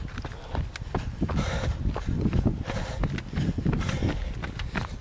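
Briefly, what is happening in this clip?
Running footsteps on a dirt trail, a regular series of footfalls over a steady low rumble from a jolting handheld camera.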